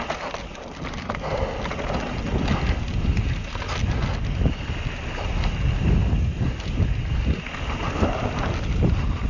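Mountain bike riding fast down a dirt trail: wind buffeting the microphone, with the bike rattling and knocking over bumps.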